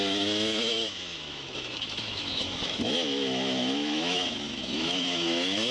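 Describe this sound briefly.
Enduro motorcycle engine heard from on board, revving hard and falling back over and over as the rider opens and closes the throttle.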